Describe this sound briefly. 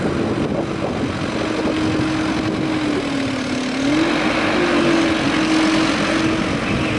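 Skid steer loader's engine and hydrostatic drive running steadily while the machine drives, turns and works its bucket.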